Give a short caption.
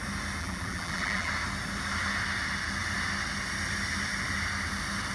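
High-pressure water jet from a hydroblasting lance striking concrete pavement: a loud, steady hissing rush with a steady low hum underneath.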